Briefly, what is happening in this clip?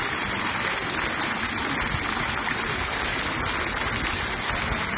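Courtyard pool fountain splashing: water jets spraying up and falling back into the pool in a steady rush.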